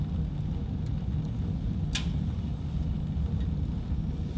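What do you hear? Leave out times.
Wood fire burning in a stove's firebox.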